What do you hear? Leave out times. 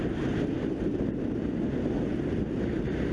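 A 9 hp racing kart engine running under load through a lap, heard from a camera mounted on the kart. Its note swells and eases as the kart speeds up on the straights and slows for the corners, and wind rush on the microphone runs through it.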